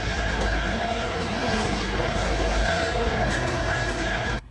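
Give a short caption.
Diesel freight train passing.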